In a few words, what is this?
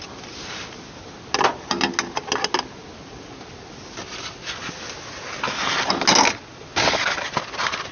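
handling noise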